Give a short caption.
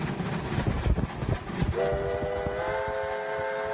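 Steam locomotive under way, its exhaust and running noise loud.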